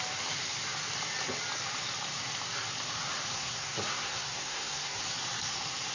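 Potato and onion pakode deep-frying in hot oil: a steady sizzle with a few faint crackles.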